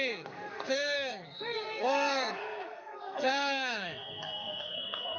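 People shouting at the bout in four long, drawn-out yells that rise and fall in pitch. Near the end a steady high-pitched tone sounds for about two seconds as the period's clock runs out.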